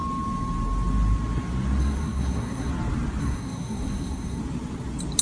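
A steady low rumbling noise. A high thin tone fades out in the first second or so, and a short click comes near the end.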